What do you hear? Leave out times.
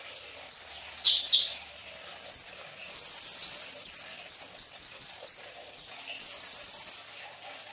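A caged kolibri ninja sunbird singing loudly.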